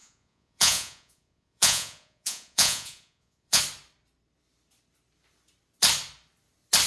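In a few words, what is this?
airsoft rifle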